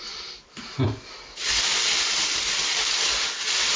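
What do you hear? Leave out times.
Hand tool scraping and knocking now and then at a toilet floor flange.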